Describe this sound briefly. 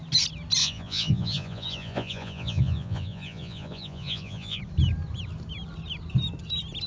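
A brood of newly hatched ducklings peeping, many short high peeps each falling in pitch.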